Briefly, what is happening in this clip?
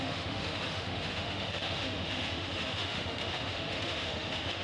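Drum concrete mixer running steadily, its drum turning with a load of concrete.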